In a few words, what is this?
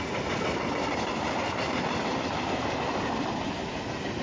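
freight train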